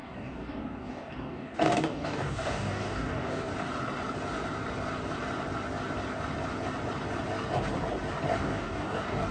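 Miele W5877 washing machine running. A steady low rumble steps up suddenly about one and a half seconds in, then carries on as a steady, louder machine rumble.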